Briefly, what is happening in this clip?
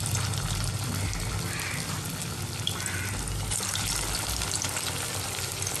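Vegetable kofta balls deep-frying in hot oil.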